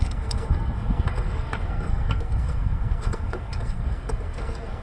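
Ratchet wrench clicking in short, irregular strokes as a bolt is tightened, over a steady low background rumble.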